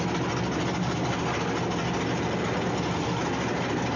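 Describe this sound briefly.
Big-tyred lifted mud truck engines running steadily while the trucks wade through deep muddy water.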